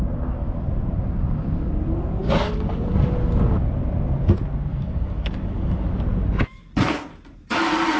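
Low outdoor rumble of wind and traffic, with a faint hum that rises and falls and a couple of sharp clicks. About eight seconds in it gives way to a garden hose spraying water into a plastic bucket with a loud steady hiss.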